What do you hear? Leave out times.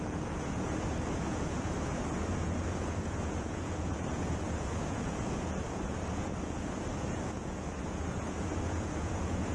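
Stock car's small-block Chevy V8 held steady at about 5000 rpm on the rev limiter at full speed, largely buried under loud, steady wind rush on the microphone.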